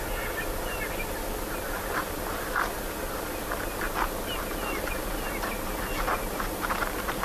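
Outdoor bush ambience: a steady hiss with faint bird chirps, and a few short soft sounds, the most distinct about two and a half seconds in.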